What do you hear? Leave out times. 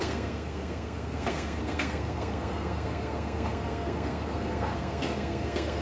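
Passenger coaches of a Vietnam Railways express train rolling slowly into the station. There is a steady rumble of wheels on rail, with irregular sharp clicks as the wheels cross rail joints and points, and a faint steady whine.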